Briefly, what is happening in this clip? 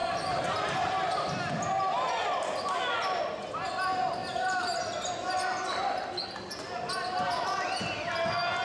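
A basketball being dribbled on a hardwood court in a large, echoing gym, with repeated bounces and voices.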